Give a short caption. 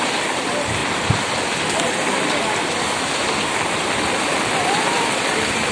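Steady rushing of a swollen, muddy floodwater river flowing fast.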